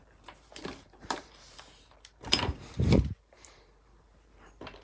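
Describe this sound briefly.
Scattered clicks and rustles of a phone being carried and handled.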